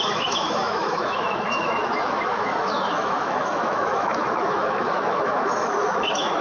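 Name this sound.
songbird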